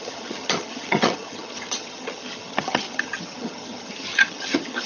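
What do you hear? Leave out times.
Kitchen utensils clinking and scraping against pans and dishes: a scattering of irregular sharp clinks, some ringing briefly.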